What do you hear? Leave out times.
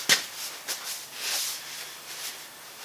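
Cloth rustling as hands are wiped on a shop rag.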